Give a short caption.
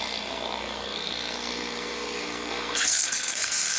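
Breville Barista Express steam wand being purged after steaming milk.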